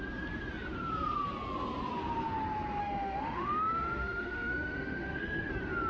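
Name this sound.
siren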